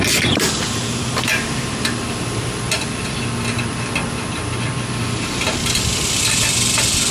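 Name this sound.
clicking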